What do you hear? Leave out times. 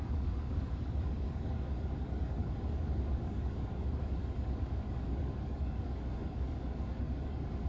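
Inside a Class 166 'Turbo' diesel multiple unit: a steady low rumble from its six-cylinder turbo-diesel engines and running gear as the train draws into a station and comes to a stand.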